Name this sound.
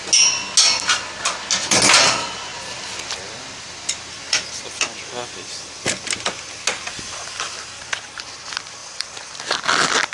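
kennel door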